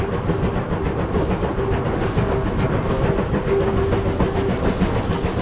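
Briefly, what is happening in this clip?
Steam-hauled train behind a Bulleid Battle of Britain class Pacific running steadily along the line: a constant rolling rumble with a steady hum and a light hiss, and an occasional sharp click from the wheels and track.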